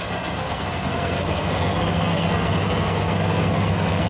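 Diesel Dodge Ram pulling truck idling steadily after its run, off the throttle. Near the end the sound cuts abruptly to another idling engine.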